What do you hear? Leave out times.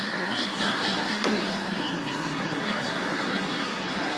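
Rock pigeons cooing softly while they feed at a balcony seed tray, over steady background noise.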